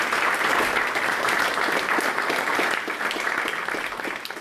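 Audience applauding: dense clapping from many hands that fades out near the end.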